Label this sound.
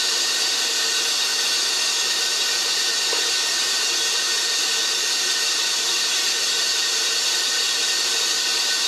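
steam locomotive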